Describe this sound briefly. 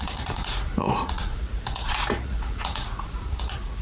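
Scattered clicks of a computer keyboard and mouse.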